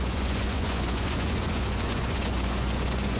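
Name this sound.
airplane engine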